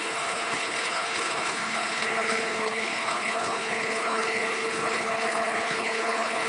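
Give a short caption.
Electric mixer-grinder (blender) switched on.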